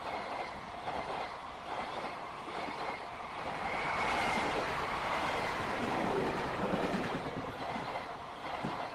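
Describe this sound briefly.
A Japanese level crossing's warning bell rings in an even, repeating pulse.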